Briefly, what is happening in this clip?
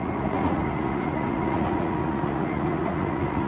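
Tobu Railway electric train running along the track, heard from inside the front car: a steady running noise with a steady hum over it.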